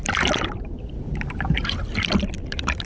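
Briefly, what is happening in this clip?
Underwater ambience from a film soundtrack.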